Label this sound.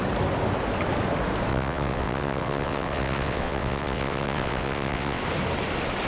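rushing water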